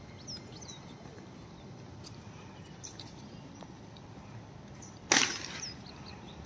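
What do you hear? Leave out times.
Low, steady outdoor background noise broken by a few sharp knocks.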